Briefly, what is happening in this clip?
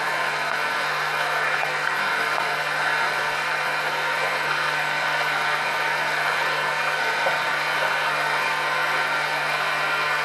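Industrial gas burner on a rotary drying drum running.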